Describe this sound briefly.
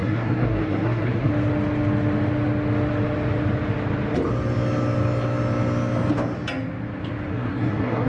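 Electric-hydraulic power unit of a two-post vehicle lift starting up and running with a steady hum as the lift raises a pickup cab off its frame.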